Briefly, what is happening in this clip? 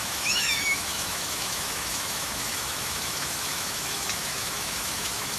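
Steady hiss of rain falling on the ground.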